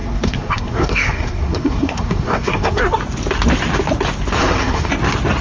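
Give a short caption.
Chickens clucking and giving short soft calls now and then while they feed, over frequent sharp taps of beaks pecking at food in a tray.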